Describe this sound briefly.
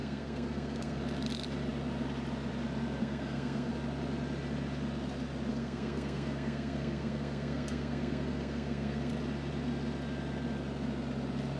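TYM T474 compact tractor's diesel engine running steadily while working the hydraulic Mini Clip tree shear.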